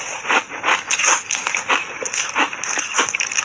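Matcha-powder-coated block ice being bitten and chewed: a quick, irregular run of crunches and cracks, the sharpest about a second in.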